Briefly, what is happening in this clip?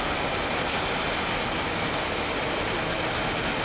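A steady, even rushing noise with no distinct events and no change in level.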